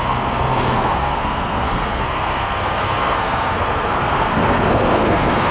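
Steady street noise of road traffic, with wind on the microphone.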